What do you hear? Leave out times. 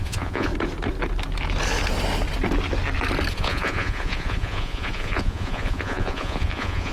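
Mountain bike riding over a rocky trail: tyres crunching over rock and gravel.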